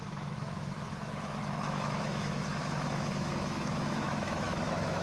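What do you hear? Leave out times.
AH-64 Apache attack helicopter running at low hover after lifting off.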